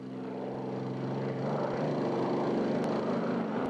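Unlimited racing hydroplane's engine running at speed, a loud steady drone that shifts pitch about halfway through.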